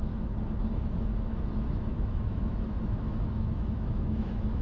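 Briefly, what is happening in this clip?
Steady low road and tyre rumble heard inside the cabin of a Tesla electric car driving on a snow-covered highway, with no engine note.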